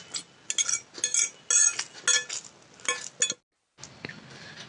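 Cutlery clinking and scraping against a ceramic plate as pasta is scooped up: a quick run of sharp clinks with a short ring, which stops abruptly about three and a half seconds in.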